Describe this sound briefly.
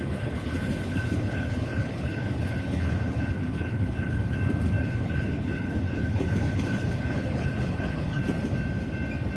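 Union Pacific intermodal freight train rolling past: a steady rumble and clatter of steel wheels on rail from the double-stack container cars.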